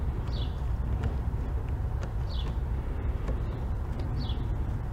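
A bird chirps three times, each a short high note falling in pitch, about two seconds apart, over a low steady background rumble with a few faint ticks.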